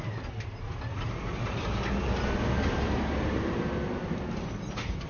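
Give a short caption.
A natural-gas Peterbilt garbage truck stands with its engine running while its hydraulics work in repeated cycles.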